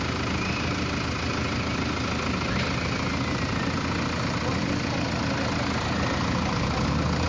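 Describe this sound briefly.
Road traffic with car engines idling at a crossing, a steady hum.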